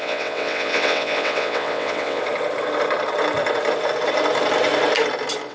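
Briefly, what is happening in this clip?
Bench drill press running steadily as its bit drills a small hole through a wooden pendant held in a machine vise.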